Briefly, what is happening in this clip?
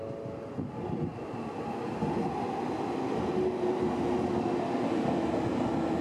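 Nankai 6300-series electric commuter train pulling into a station and braking to a stop.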